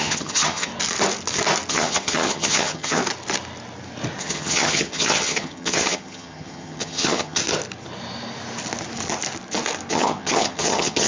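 Bubble wrap being cut with a blade and pulled away by hand, crinkling and crackling in quick clusters, with a quieter stretch around the middle.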